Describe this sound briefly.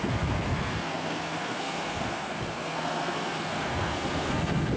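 Small waves breaking and washing up a sandy shore, a continuous surf hiss, with wind buffeting the microphone in uneven low rumbles.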